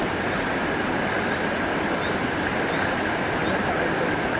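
River water flowing, a steady, even rush.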